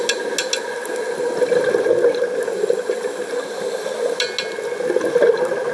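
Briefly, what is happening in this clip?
Muffled underwater sound heard through a camera housing: a steady gurgling and bubbling of a scuba diver's exhaled air, with a few faint clicks.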